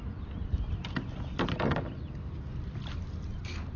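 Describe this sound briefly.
Wind rumbling steadily on the microphone over open water.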